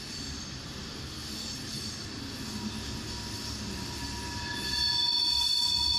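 Yellow track maintenance train, a snowblower and a tamper, approaching over a curve with a low rumble that grows louder. About four and a half seconds in its wheels start squealing loudly on the curved rails, a high piercing squeal made of several tones at once.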